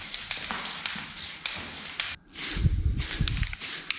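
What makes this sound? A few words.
spray can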